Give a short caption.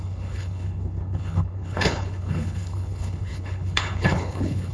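Four sharp metallic knocks and clunks as the front leaf spring and axle parts of an Austin 7 chassis are handled and fitted, over a steady low hum.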